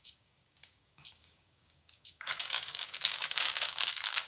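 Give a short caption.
Small clear plastic bag crinkling and rustling while finger cots are pulled out and rolled onto fingers. First come scattered small clicks and rustles.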